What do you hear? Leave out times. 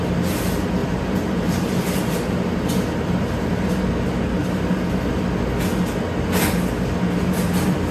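Steady low machine hum in the room, with a few short scrapes and knocks from a large cardboard shipping box being handled and opened.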